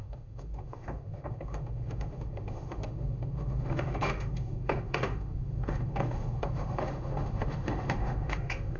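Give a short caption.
Screwdriver turning out the small screws that hold the sheet-metal cover over the cleaning blade of a Toshiba e-Studio 856 copier drum unit. Scattered sharp metallic clicks and clinks come as the screws and the steel plate are handled, over a steady low hum.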